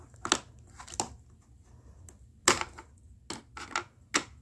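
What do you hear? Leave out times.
Small plastic toy figure and plastic playset pieces clicking and knocking as they are handled and set in place, a scattered series of sharp clicks.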